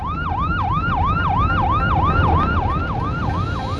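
Sheriff's patrol car siren in yelp mode: a fast rising wail that drops back and repeats about three times a second, over a steady low rumble of vehicle noise.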